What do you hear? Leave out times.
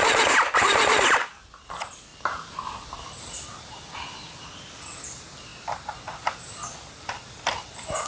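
HK416D gel blaster firing.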